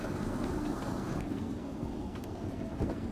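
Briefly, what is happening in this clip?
Passing motorboats and the choppy water of their wake rocking a drifting waverunner, with wind on the microphone.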